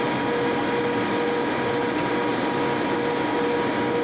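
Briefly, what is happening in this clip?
British Rail Class 92 electric locomotive standing powered up, with its pantograph raised: a steady electrical hum with fan noise.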